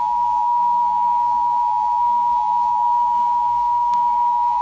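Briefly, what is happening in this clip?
Emergency Alert System tones coming through laptop speakers.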